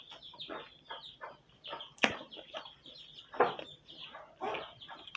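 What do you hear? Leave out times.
Close-miked eating sounds: chewing and lip smacks as paratha with cauliflower bhujia is eaten by hand, an irregular run of soft short smacks with a few sharper ones.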